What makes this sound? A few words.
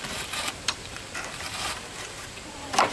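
hammering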